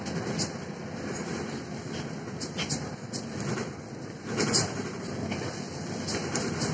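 Cabin noise of a Mercedes-Benz Citaro diesel city bus under way: a steady engine and road drone with frequent light rattles and clicks from the interior fittings, and a louder clatter a little past halfway.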